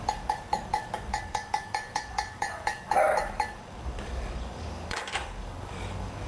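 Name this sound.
spoon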